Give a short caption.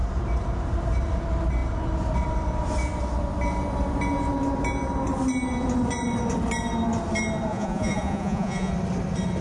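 A diesel locomotive hauling bilevel commuter cars passes close by, its engine tone dropping in pitch as it goes past, with clicks of wheels over rail joints.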